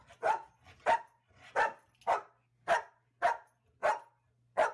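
Dog barking repeatedly, about two sharp barks a second.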